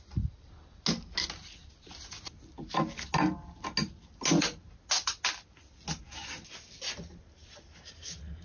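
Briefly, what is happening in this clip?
Scattered clicks and taps of metal tools.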